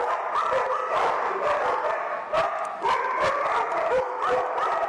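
Many dogs barking at once: a loud chorus of overlapping barks with no break.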